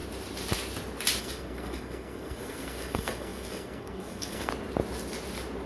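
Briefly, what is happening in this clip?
Plastic and bubble wrapping on a carrom board being handled, with a few brief crinkles and light knocks.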